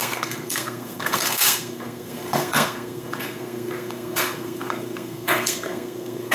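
Plastic snack-pudding cups and their cardboard sleeve crinkling and snapping in the hands as a cup is pulled from the pack and its foil lid is peeled: about ten short crackles and clicks, the loudest a little under one and a half seconds in. A steady low hum runs underneath.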